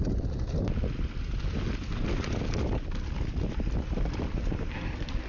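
Wind buffeting the microphone over the rumble of mountain bike tyres running fast down a loose dirt trail, with scattered clicks and rattles from the bike and stones.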